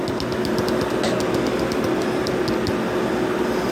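Light, quick fingertip taps on a container of grated cheese to shake it out over the dish: a fast run of clicks at first, one sharper tap just over a second in, then a few sparse taps about two and a half to three seconds in. A steady low hum runs underneath.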